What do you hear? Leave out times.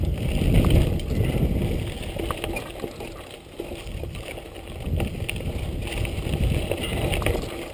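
Giant Boulder 0 29er mountain bike riding along a dirt singletrack: tyres rumbling over the ground with wind noise on the microphone, and a few sharp knocks and rattles from the bike over bumps.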